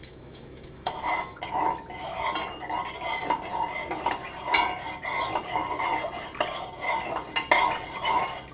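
Metal spoon stirring a thin liquid in a stainless steel saucepan, with repeated clinks and scrapes against the pot's sides and bottom, starting about half a second in.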